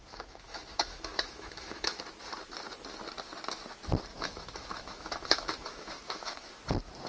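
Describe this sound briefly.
Adhesive wood-grain vinyl film crinkling as it is handled and scissors snipping through it along the table edge, with three dull thumps.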